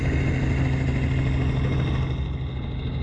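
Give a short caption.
Performance catamaran's engines running steadily under way: a low, even drone under a rushing hiss.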